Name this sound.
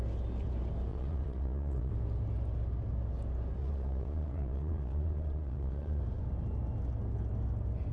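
boat engine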